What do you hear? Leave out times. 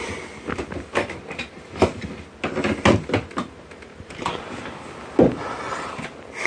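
Handling noise: the phone rubbing and knocking against clothing and skin, as irregular clicks, taps and rustles.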